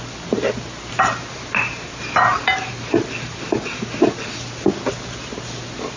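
Wooden rolling pin rolling dough on a plastic cutting board: a series of light knocks and clicks, about one every half second, that stop about five seconds in.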